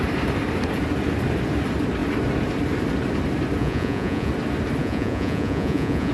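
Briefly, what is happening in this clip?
Escalator running while being ridden upward: a steady low rumble and hum from its moving steps and drive, holding an even level throughout.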